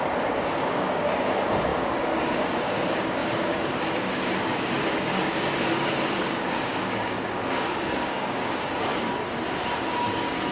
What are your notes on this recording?
Subway station Venloer Str./Gürtel. recorded july 4th, 2008. project: "hasenbrot - a private sound diary"